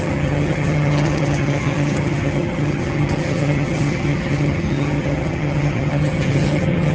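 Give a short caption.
CNR Changchun-built MTR C-Train electric multiple unit pulling out of an underground station.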